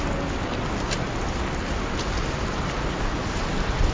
Ave, New York, NY, USA - cold winter